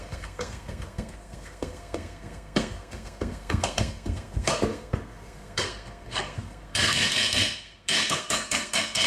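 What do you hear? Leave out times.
Hand potato masher working boiled potatoes in a stainless steel saucepan: a fast run of short knocks as the masher strikes the pan's bottom.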